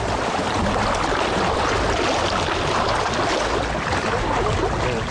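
Water lapping, with many small quick splashes over a steady wash of water noise.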